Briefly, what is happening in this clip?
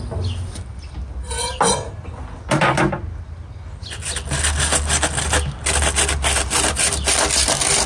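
Aluminium foil crinkling and baking paper rustling as a large foil-wrapped roast is unwrapped by hand, a long stretch of dense crackle.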